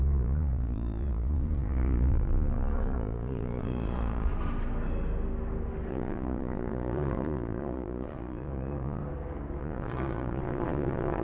mettmann, düsseldorfer str, hubschrauberüberflug
frau mit hund, hubschrauberüberflug, sonnentag mittags
- soundmap nrw
project: social ambiences/ listen to the people - in & outdoor nearfield recordings